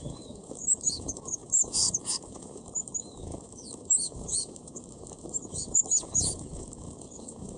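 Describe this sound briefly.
A feeding flock of red-browed finches giving many short, very high-pitched peeping calls, overlapping in quick irregular bursts, over a soft scratching patter of birds pecking and shuffling in the scattered seed husks.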